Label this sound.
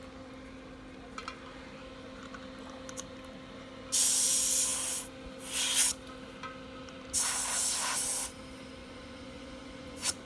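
spray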